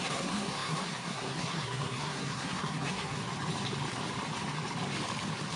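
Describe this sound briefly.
Steady background hiss with faint rustling and small snaps of leaf litter and stems as small white wild mushrooms are plucked by hand.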